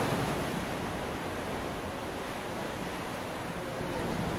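Ocean surf washing in among the rocks: a steady rushing noise, a little louder at the start and again near the end.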